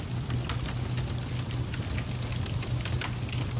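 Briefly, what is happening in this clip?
Steady rain ambience: a constant low rumble under an even hiss, with scattered light ticks of drops.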